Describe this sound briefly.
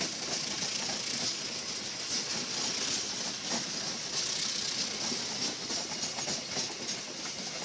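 Diesel-hauled passenger train passing close by.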